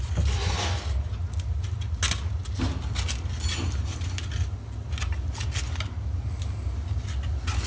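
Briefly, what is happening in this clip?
Irregular short clicks and crackles of hands pulling a foam puppet jaw free from its wired stick-and-motor mechanism, over a steady low hum.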